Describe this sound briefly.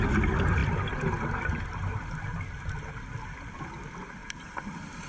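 Scuba diver breathing through a regulator underwater, heard through the camera housing: a short hiss on each inhale.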